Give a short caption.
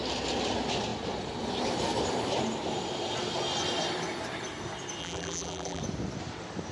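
Old two-car electric street tram rolling past close by.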